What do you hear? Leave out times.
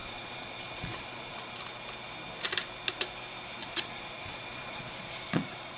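Scattered clicks and light knocks of a smartphone's plastic and metal parts being handled and pried apart, over a faint steady hum.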